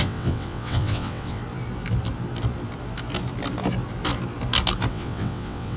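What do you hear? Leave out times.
Irregular clicks of a computer mouse and keyboard keys being typed.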